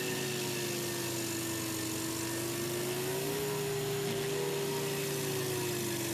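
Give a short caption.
Rayco RG74T-R stump grinder running hard, its diesel engine and spinning cutter wheel grinding a stump into chips.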